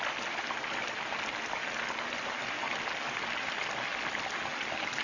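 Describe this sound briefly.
Large pan of grated carrots and milk boiling hard for carrot halwa: a steady rush of bubbling with many small pops.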